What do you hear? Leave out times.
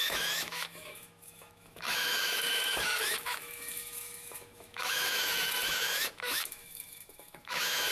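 Cordless drill drilling out the rivets that hold a motorcycle exhaust silencer's end together.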